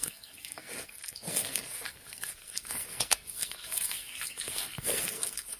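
A wild boar chewing and tearing at a raw fish: irregular crunches and sharp clicks of its jaws.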